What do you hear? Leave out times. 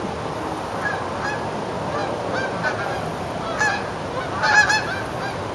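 A flock of geese honking as they fly over.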